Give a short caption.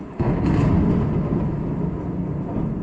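Thunder.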